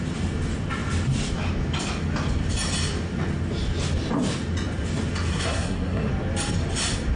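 Steady low background rumble with scattered light clicks and knocks, one louder knock about four and a half seconds in.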